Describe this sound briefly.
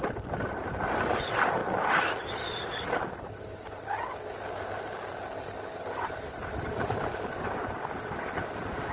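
A motorboat's 5.7-litre MerCruiser V8 with an Alpha One sterndrive running under way.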